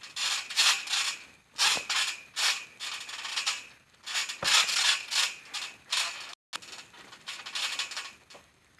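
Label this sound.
trampoline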